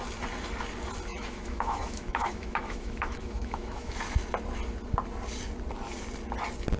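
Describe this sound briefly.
Egg-and-milk omelette mixture frying in a pan with a faint sizzle, while a wooden spatula stirs it, tapping and scraping against the pan many times.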